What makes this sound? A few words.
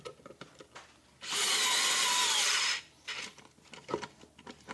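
electric screwdriver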